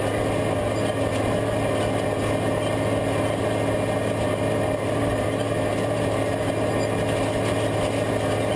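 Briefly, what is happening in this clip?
Case IH 5230 tractor's six-cylinder diesel engine running steadily under load while pulling a field cultivator through the soil.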